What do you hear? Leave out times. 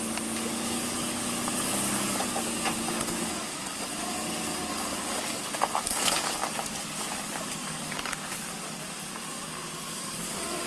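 Lifted Nissan SUV's engine revving up and down at crawling speed as it works over a rock ledge, with a few sharp knocks and crunches from the tyres and chassis on the rock.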